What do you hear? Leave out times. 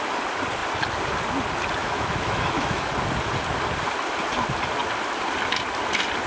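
Shallow stream rushing over rocks, with a few short splashes of hands working in the water.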